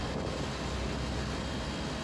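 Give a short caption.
Diesel engines of earthmoving machinery running steadily.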